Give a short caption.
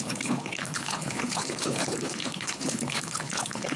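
Close-miked wet chewing and lip smacking on a mouthful of cheesy lasagna, a dense, uneven run of sticky mouth clicks and smacks.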